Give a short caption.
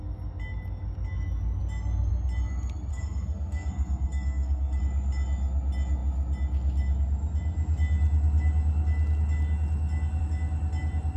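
Two EMD SD40-2W diesel locomotives running, their engines' deep rumble growing steadily louder, with a high whine that slowly rises in pitch.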